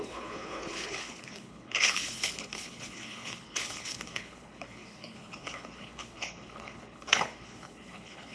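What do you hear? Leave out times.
Handling of a clear plastic clamshell food container and a plastic spoon while eating: scattered sharp clicks and knocks, a short rustle of plastic, and light scraping as rice is scooped.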